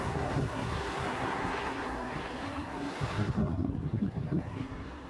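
Car engine revving hard as the car drifts sideways through snow, passing close and then pulling away. About three seconds in, the engine's high, bright sound cuts out suddenly, leaving low, uneven wind buffeting on the microphone.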